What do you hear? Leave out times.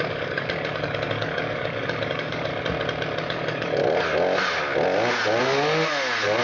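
Poulan Pro 380 two-stroke chainsaw running at idle.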